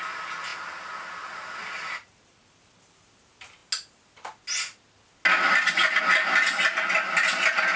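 Video soundtracks played through bare, unenclosed speaker drivers driven by a Raspberry Pi DAC/amp, with too much treble and little bass. A steady noisy soundtrack cuts off about one and a half seconds in. After a silent gap with a few short clicks, a loud, rough engine-like machinery sound starts abruptly about five seconds in.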